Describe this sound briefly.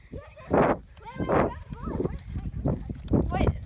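Children's high-pitched calls and shouts without clear words.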